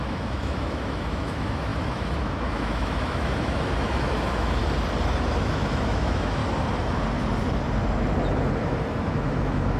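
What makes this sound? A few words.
traffic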